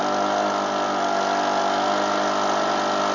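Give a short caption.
Small 63cc portable generator engine being pull-started with the choke on after a month unused with its carburettor drained: several quick rope pulls.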